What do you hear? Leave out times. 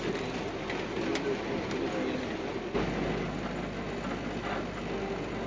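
Willys flat-fender Jeep's four-cylinder engine running while driving, its pitch rising and falling slowly with engine speed.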